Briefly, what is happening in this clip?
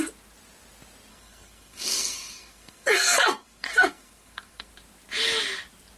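A woman crying with emotion: short voiced sobs and sharp breathy intakes of breath in a series of separate bursts, muffled in part by a hand held over the mouth.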